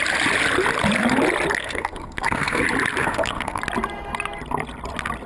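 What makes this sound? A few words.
water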